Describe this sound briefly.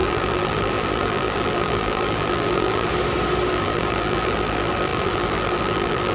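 Steady whir of equipment-room cooling fans and air conditioning, a constant rushing noise with a steady high hum running through it.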